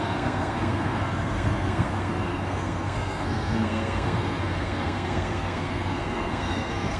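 Class 153 diesel multiple unit running steadily as it draws away, its engine a low, even hum, with a few faint bird chirps over it.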